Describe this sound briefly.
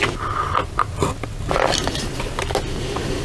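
Craft knife cutting a strip of scrap lining fabric on a cutting mat: a scatter of light clicks and taps as the blade and material are handled.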